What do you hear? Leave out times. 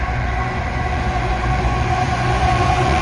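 Diesel-electric freight locomotives running, a steady low engine drone.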